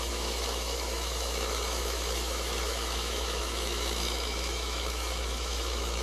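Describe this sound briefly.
Lot-O vibratory rock tumbler running with a steady low hum and vibration. Its barrel of agates is working in 500-grit aluminum oxide.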